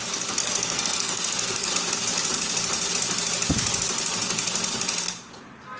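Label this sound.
sewing machine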